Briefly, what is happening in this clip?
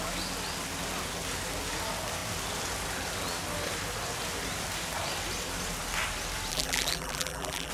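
A steady rushing hiss with a low, even hum underneath and faint distant voices now and then.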